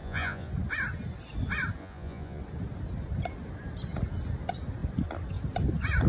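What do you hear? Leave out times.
Crows cawing.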